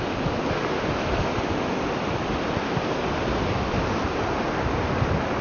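Black Sea surf breaking and washing up a sandy beach in a steady rush, with wind on the microphone.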